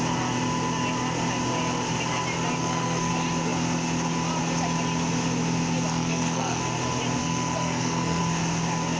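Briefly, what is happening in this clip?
Speedboat engine running steadily at speed, with water and wind noise, heard from inside the boat.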